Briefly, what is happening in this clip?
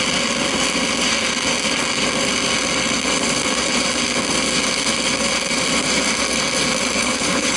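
Stick-welding arc on a 7018 electrode running a bead.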